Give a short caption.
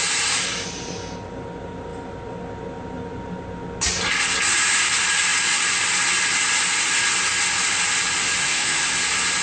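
Metro-North M7 railcar toilet flushing.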